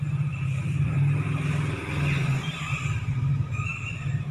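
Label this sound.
road traffic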